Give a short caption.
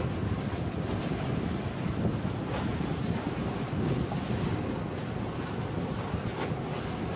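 Wind buffeting the microphone over the steady rush and splash of water against the hull and outrigger floats of a moving boat in choppy water.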